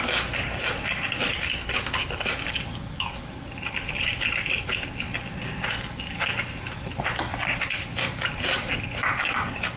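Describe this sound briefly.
Close-miked eating sounds: quiet wet chewing, lip smacks and small mouth clicks from someone eating stewed oxtail and rice, coming irregularly.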